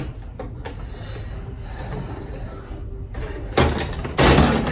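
Wire wreath forms handled on a tabletop: light clicking and rustling, then a few louder clanks and scrapes of the metal rings near the end.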